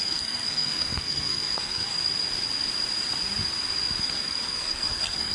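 Steady forest ambience: a constant high-pitched insect drone over an even hiss, with a few faint taps.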